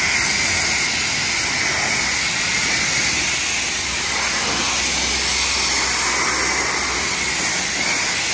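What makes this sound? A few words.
car wash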